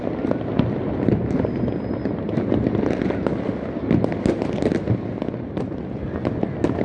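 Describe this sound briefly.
Many fireworks and firecrackers going off across a city: a dense, irregular run of sharp bangs and crackles over a steady din of more distant ones.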